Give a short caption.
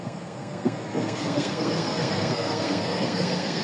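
KAI CC 206 diesel-electric locomotive running light during shunting, its diesel engine running and its wheels rolling on the rails as it comes close.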